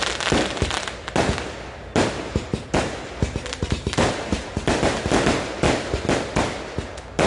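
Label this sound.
fireworks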